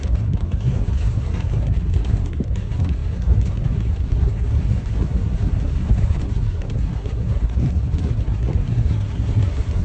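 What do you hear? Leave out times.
Heavy rain falling on a car's roof and windshield, heard from inside the car, over a steady deep rumble.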